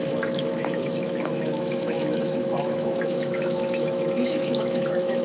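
Water trickling and dripping in a reef aquarium's sump and refugium system, over a steady hum, with two faint ticks about a half and one and a half seconds in.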